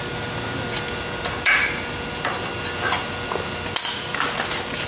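Hand tools working the cotter pin out of a motorhome's outer tie rod end: scattered metallic clicks and clinks of steel on steel, with two sharper ringing strikes, one just under two seconds in and one about four seconds in.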